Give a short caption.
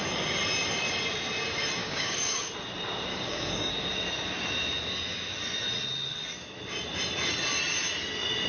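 Freight train's steel wheels squealing against the rails as loaded intermodal flatcars roll through a sharp curve, over the steady rumble and clatter of the passing cars. Several high, steady squeals at different pitches come and go: flange squeal from wheels grinding around the curve.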